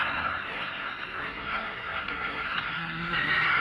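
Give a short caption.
Off-road car's engine running under hard driving on a dirt track, heard from inside the cabin, its revs rising and falling, with steady tyre and road noise.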